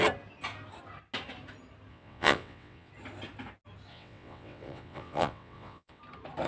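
A few light taps and knocks as a metal combination square and steel rule are set against and shifted along a wooden block while a line is marked in pencil; the loudest knock comes about two and a half seconds in.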